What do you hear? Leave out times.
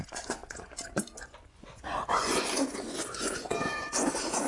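Close-miked eating of a braised fish head.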